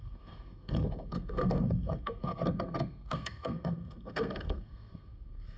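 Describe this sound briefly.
Screwdriver tip poking and scraping at the rusted-through sill of a 1987 Opel Kadett Caravan.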